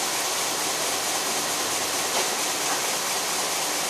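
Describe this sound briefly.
Table-mounted circular saw running with a steady hum.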